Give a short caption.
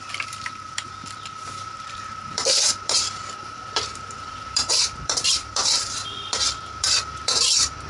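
Metal spatula scraping and knocking against a metal cooking pot as curry is served out onto a plate.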